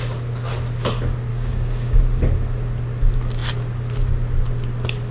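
Paper, cards or wrappers being handled at close range: scattered short rustles, crinkles and clicks, about a dozen, over a steady low hum.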